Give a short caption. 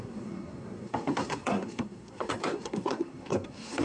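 Freezer drawers being pulled out and pushed shut while plastic-bagged food and containers are handled: irregular clicks, knocks and crinkling rustles.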